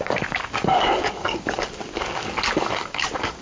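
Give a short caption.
Close-miked eating of japchae, Korean glass noodles stir-fried with beef and vegetables: chewing with many small mouth clicks throughout.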